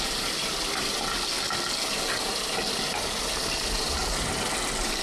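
Tap water running steadily into a bathroom sink, with a few faint small clicks.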